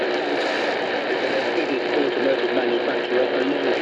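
BBC World Service speech on 7300 kHz shortwave coming from a Radiwow R-108 portable receiver's speaker, indistinct under steady static hiss from weak reception on the telescopic antenna.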